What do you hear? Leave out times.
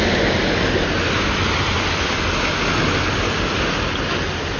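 Sea waves washing in and breaking against breakwater rocks, with wind on the microphone.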